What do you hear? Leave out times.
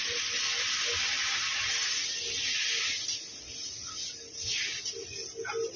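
Water poured into a kadai of spice paste fried in hot mustard oil, hissing and sizzling as it hits the oil.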